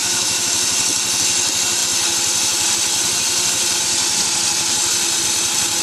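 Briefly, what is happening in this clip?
ATV-mounted electric winch running steadily under power, spooling steel cable onto its drum, over the Yamaha Grizzly 700's idling engine.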